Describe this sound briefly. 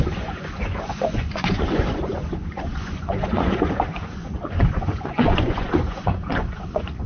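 Drifting inflatable boat at sea: a low rumble of wind on the microphone, with scattered light knocks and clicks at irregular moments.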